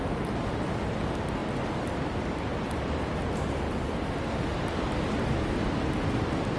inside the giant cave, sound of the waves
Zoom H2n MS +XY
29 October, ~10:00